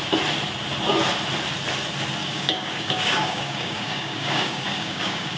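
Chicken-and-vegetable stir-fry sizzling in a metal wok while a wooden spatula stirs it, scraping along the pan with a few short clacks.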